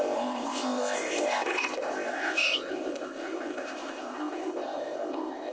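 Drag-racing sport motorcycle launching hard off the line. The revs climb steeply, drop at an upshift about two seconds in, then climb again as the bike pulls away down the strip, growing slightly fainter.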